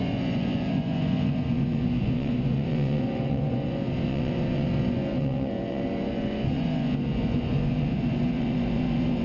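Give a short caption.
De Tomaso Pantera race car's V8 engine under hard load, heard from inside the cockpit.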